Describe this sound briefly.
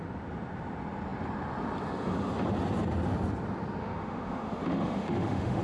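City street traffic noise that swells for a moment as vehicles pass.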